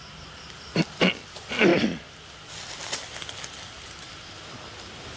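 Footsteps and brush movement in dry leaf litter and twigs: two sharp snaps just after half a second in, a louder crunch about one and a half seconds in, then lighter crackles.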